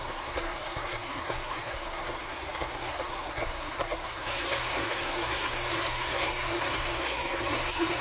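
Electric mixer running steadily, beating melted butter and sugar together, a little louder from about halfway through.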